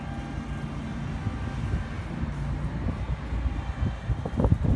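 Small utility vehicle fitted as a mini snow plow, its engine running steadily as it clears snow. Irregular gusty rumbles of wind on the microphone come in near the end.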